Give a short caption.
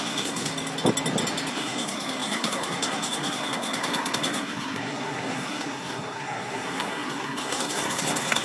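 Cars in a cycle-race convoy driving past one after another up a climb, engines running steadily.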